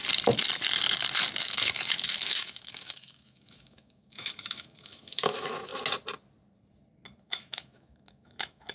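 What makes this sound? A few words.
plastic film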